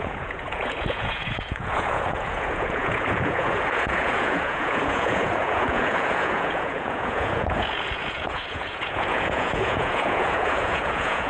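Sea water washing and sloshing among concrete tetrapod blocks, swelling and easing, with wind on the microphone. A few sharp knocks sound through it.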